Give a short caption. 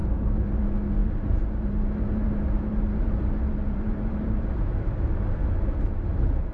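Car driving at highway speed: steady low engine and tyre rumble.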